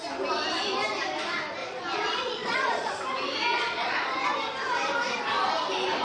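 Many children talking at once: steady, overlapping chatter with no single voice standing out.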